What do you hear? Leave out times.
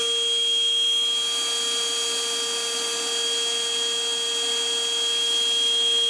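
NOVETE cordless handheld wet-and-dry vacuum's motor running with a steady high whine as it sucks up small debris from a carpet.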